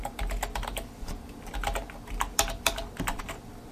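Computer keyboard typing: an irregular run of key clicks over a low steady hum.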